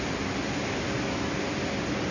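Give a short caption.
Grain cleaning machine running: a steady rushing noise with a low hum.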